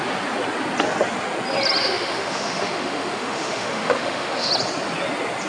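Outdoor ambience: a steady hiss of background noise with two short high chirps, about two and about five seconds in, and a couple of faint clicks.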